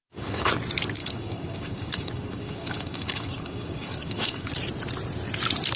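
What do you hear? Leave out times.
Hands picking small shrimp out of wet mud and leaf litter on a fishing net: faint, irregular wet clicks and crackles.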